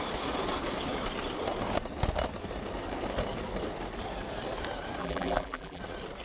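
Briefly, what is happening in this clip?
Garden-railway model train running along outdoor track, heard from on board.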